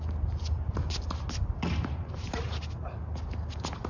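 Tennis rally on a hard court: a Babolat Pure Aero VS and the opponent's racket striking the ball, with the ball bouncing, giving a series of sharp pops, the loudest about two seconds in.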